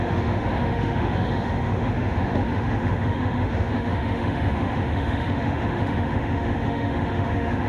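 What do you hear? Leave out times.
Truck-mounted crane's diesel engine running steadily as it lifts a motor boat on slings.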